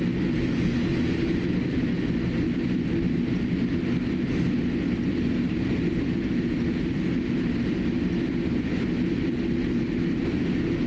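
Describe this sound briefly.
Steady cabin noise of a Boeing 787-8 taxiing, heard from inside the cabin: the engines' even hum and the rumble of the roll, with no change in level.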